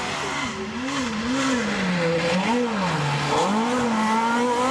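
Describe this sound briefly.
Renault Clio R3 rally cars' naturally aspirated 2.0-litre four-cylinder engines revving hard, the pitch climbing and dropping again and again through gear changes and braking.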